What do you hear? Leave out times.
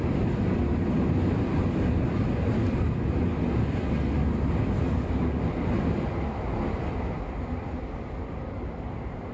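Toei 5500 series subway train running through the tunnel, heard from inside the car: a heavy, steady rumble of wheels and running gear with the Mitsubishi full-SiC VVVF traction equipment.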